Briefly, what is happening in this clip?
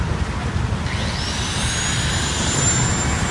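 Tilt-A-Whirl ride spinning: a steady low rumble of the ride's motion and wind on the phone's microphone.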